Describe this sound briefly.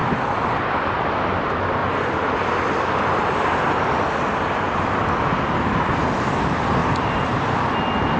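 Steady, loud roar of jet airliner engines mixed with road traffic, holding level without rising or falling.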